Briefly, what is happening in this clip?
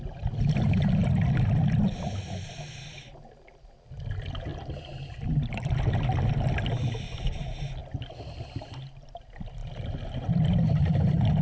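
Scuba diver breathing through a regulator underwater: a hiss on each breath in.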